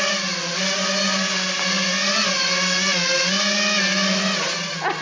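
FPV racing quadcopter's brushless motors buzzing steadily, the pitch wavering up and down with the throttle.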